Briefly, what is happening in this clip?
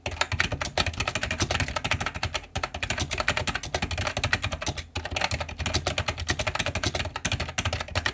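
Continuous typing on an iMAGiC G-Keyboard II Echo plunger-switch keyboard: a dense run of key clacks, broken by a few brief pauses.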